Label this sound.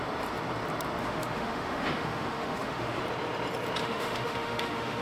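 blacksmith hammer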